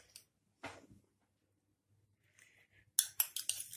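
Metal spoon clinking and scraping against a small glass bowl while scooping out green chutney. A few single clinks come early, then a quick run of clinks about three seconds in.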